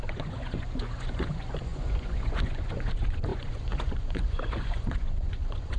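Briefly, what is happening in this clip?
Wind buffeting the microphone in a loud low rumble, with water lapping and slapping against the kayak's hull in many small splashes.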